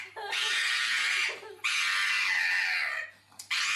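A dog screaming in four loud, harsh cries of about a second each, with short breaks between them.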